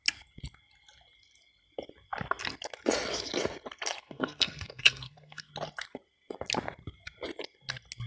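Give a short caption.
Close-up chewing and mouth sounds of a man eating tender ingkung chicken by hand: wet smacks and clicks in irregular clusters with short pauses between mouthfuls.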